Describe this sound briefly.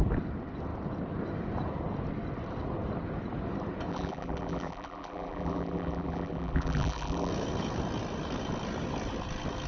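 Wind rushing over the camera microphone with the rolling noise of a mountain bike's tyres on a rough lane, broken by frequent short knocks and rattles over bumps.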